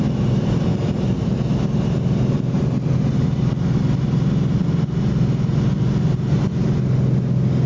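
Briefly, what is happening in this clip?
Cessna 206's six-cylinder piston engine and propeller running steadily at takeoff power through the takeoff and climb-out, heard from inside the cabin.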